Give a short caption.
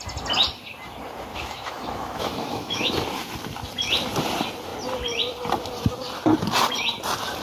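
Pumpkin leaves and vines rustling as a hand picks the flowers.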